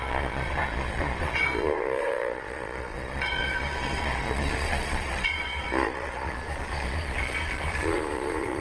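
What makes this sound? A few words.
steam locomotive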